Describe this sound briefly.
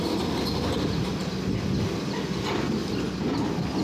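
Hyundai excavator's diesel engine running with a steady low rumble and hum.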